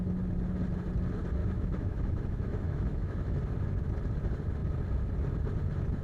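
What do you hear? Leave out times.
Car driving at highway speed, heard from inside the cabin: a steady low rumble of engine and road noise.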